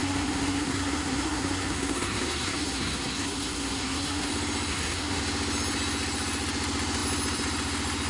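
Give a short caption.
Band sawmill running with a steady hum, its blade cutting a slab of teak.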